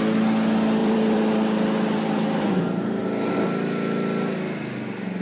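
Honda HRR216 lawn mower engine running steadily with the blade engaged, holding its speed under the blade's load without bogging down or surging after a carburetor cleaning. Its level falls off gradually near the end.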